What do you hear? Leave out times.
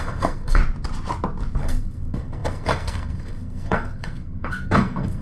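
Cardboard retail box and foil-wrapped Upper Deck hockey card packs being handled and opened: rustling and crinkling of wrappers with a few sharp snaps and clicks.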